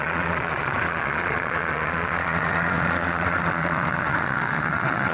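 Tractor diesel engine running steadily under load while its front loader bucket pushes into a pile of wheat straw.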